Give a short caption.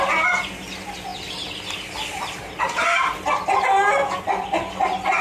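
Young black chickens clucking and calling, several birds overlapping.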